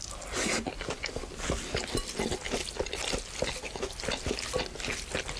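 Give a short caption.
Close-miked eating: irregular crunching bites and wet chewing of food.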